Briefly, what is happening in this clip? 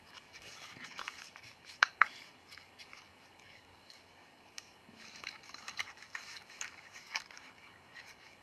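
Plastic folding arms of a small DroneX Pro quadcopter being swung open by hand.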